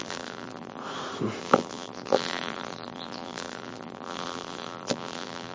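Wooden spoon stirring rye-flour dough in a wooden bowl: faint scraping and squelching, with a few soft knocks of the spoon against the bowl.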